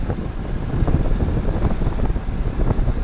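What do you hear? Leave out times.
A vehicle's engine running steadily at low speed, heard from inside at an open side window. Two long stretches of irregular knocks, rattles and rushing noise, typical of jolting over a rough lane, come and go over it.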